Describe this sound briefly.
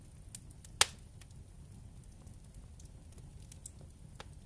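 Wood fire in a fireplace burning oak, walnut and hedge (Osage orange), crackling with scattered sharp pops from the hedge wood over a faint low rumble.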